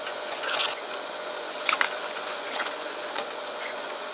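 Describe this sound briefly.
Gas furnace with its burner lit and the blower not yet running, played back fast.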